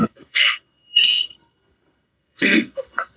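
Video-call audio: a humming noise cuts off just after the start, then a few brief cough-like vocal sounds separated by silences.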